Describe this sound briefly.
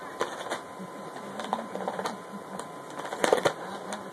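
A cat chewing and tearing at paper: soft, irregular crinkling and clicking, with a handful of louder tears scattered through.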